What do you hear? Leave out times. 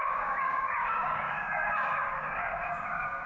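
A pack of deer hounds baying in chorus, many voices overlapping without a break: the dogs giving mouth as they run a deer during the drive.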